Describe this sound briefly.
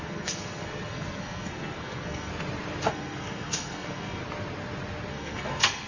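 Factory conveyor line for ceramic toilets running, with a steady mechanical hum and a handful of sharp clacks at irregular intervals.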